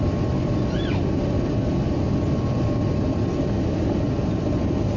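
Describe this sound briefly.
Steady cabin noise inside an airliner on final approach: the drone of the jet engines and rushing airflow, with a faint steady high whine over it.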